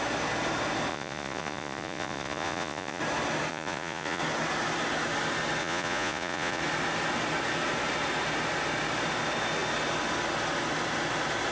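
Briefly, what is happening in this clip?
Cast polypropylene film extrusion line running.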